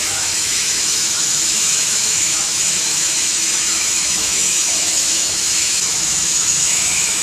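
Steady, even background hiss.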